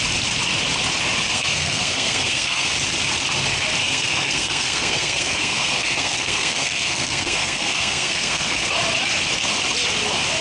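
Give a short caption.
Heavy rain and hail falling steadily on a wet street, a continuous hiss.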